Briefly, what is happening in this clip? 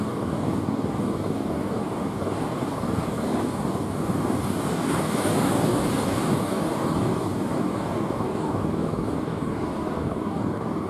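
Small engine of an outrigger fishing boat running steadily as the boat comes in.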